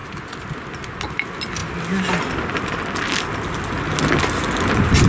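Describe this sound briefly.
Wooden kindling sticks and tinder being set by hand into a small steel fire pit: light clicks and clinks of sticks against each other and the metal, with rustling.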